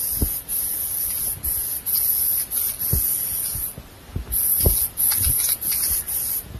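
Aerosol spray paint can hissing faintly in a run of short bursts with brief breaks, pausing about three and a half seconds in, resuming, and stopping about six and a half seconds in.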